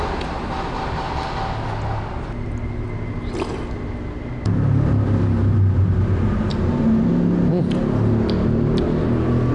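Motor vehicle engine and road traffic noise, a steady low rumble that gets louder about halfway through, with a few light clicks.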